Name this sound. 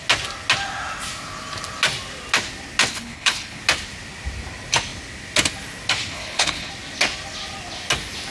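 knocks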